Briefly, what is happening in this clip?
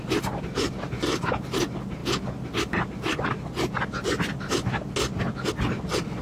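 A person slurping milk from a bowl.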